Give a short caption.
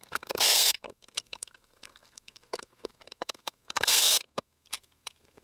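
Scattered light clicks and taps of hand tools and engine parts being handled under a car's hood.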